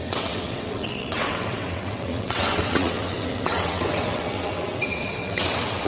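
Badminton rackets striking a shuttlecock in a doubles rally, a series of sharp hits about a second apart, each ringing briefly in the hall's echo.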